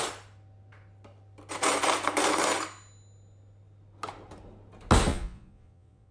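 Small metal objects clinking and jingling in a few separate bursts. The longest bursts come about one and a half seconds in and last over a second, and there is a shorter clatter with a dull thud near the end.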